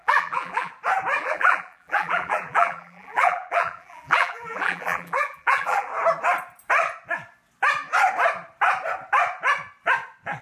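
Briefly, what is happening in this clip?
Dogs barking and yipping in quick runs of short barks.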